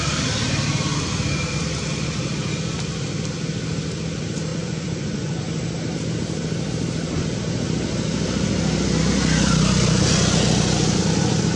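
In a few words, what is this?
engine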